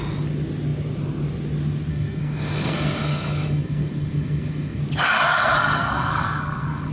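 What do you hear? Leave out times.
A woman breathing deeply and audibly while holding a yoga pose. There are three breaths.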